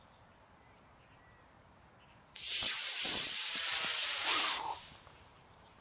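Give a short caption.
Model rocket's solid-fuel motor igniting and launching.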